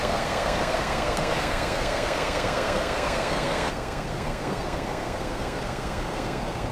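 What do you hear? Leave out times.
Fast-flowing river rushing over rocky rapids, a steady rush of white water.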